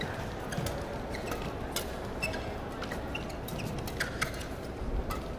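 Badminton rally: repeated sharp racket strikes on the shuttlecock, mixed with short squeaks of players' shoes on the court floor, over a faint arena background.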